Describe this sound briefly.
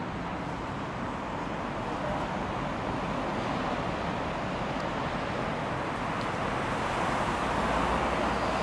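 VR Sm3 Pendolino electric train approaching the platform, a steady rolling rumble that slowly grows louder as it nears.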